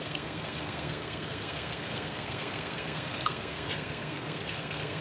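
Water being poured into a hot kadhai of chicken masala, giving a steady hiss, with a few faint clicks past the middle.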